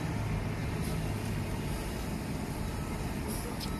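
Steady low hum of a car idling, heard from inside the cabin, with a few brief faint rustles about a second in and near the end.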